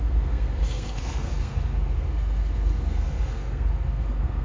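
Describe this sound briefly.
Car cabin road noise while driving on a highway: a steady low rumble of tyres and engine under a light hiss.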